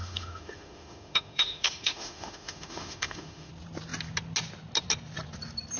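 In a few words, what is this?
knocks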